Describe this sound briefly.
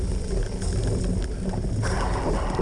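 Steady loud rumble of a cyclocross bike being ridden hard over the course, with wind buffeting the camera's microphone.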